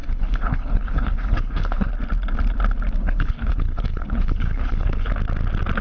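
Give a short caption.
Mountain-bike descent on a Trek Remedy 9 full-suspension bike: a steady rumble of wind on the microphone and knobby tyres running over the dirt trail, with many small clicks and rattles from the bike over the bumps.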